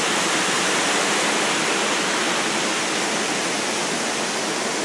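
Steady rush of falling water from a waterfall: an even wash of noise with no breaks.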